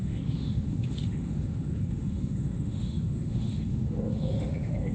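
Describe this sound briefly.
A steady low rumble of outdoor noise runs throughout.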